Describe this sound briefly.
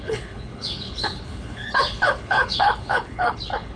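Laughter.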